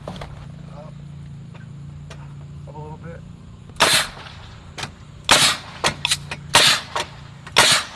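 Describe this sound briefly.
Pneumatic framing nailer driving nails into a wooden ledger board.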